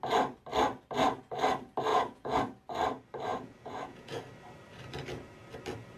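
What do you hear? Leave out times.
A hand file rasping a mahogany handle block clamped in a bench vise. A few short knocks come first.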